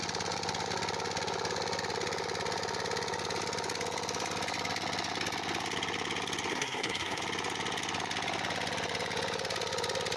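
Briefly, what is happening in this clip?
F170 4 hp single-cylinder diesel engine running steadily.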